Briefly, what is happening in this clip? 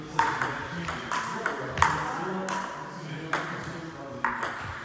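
Table tennis rally.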